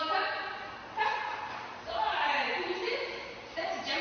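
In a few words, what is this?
dog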